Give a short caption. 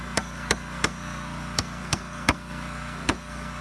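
Claw hammer driving nails into wooden fence boards.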